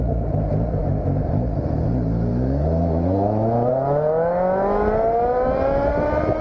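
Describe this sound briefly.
Motorcycle engine and exhaust accelerating hard from low revs, the pitch climbing steeply, with two gear changes.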